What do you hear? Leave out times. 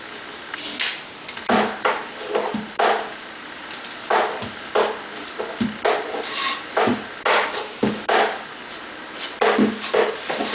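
Irregular clicks, taps and brief rustles of foam parts being handled, pressed and set down on a plastic cutting board.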